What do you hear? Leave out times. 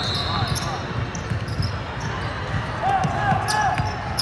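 Basketball game in a large indoor hall: a ball bouncing on the hardwood court amid scattered knocks, with players and spectators calling out.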